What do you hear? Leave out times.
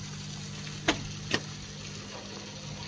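A few sharp, light clicks from a coin-operated beer vending machine as coins are fed in and its controls are worked.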